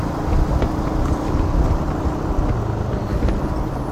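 Royal Enfield Himalayan's single-cylinder engine running steadily on the ride, with a low rumble of road and wind noise. The engine note drops about three seconds in.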